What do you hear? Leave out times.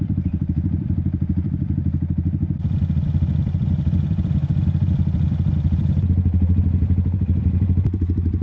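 KTM Duke 250 single-cylinder motorcycle engine idling steadily with an even, rapid pulse and no revving.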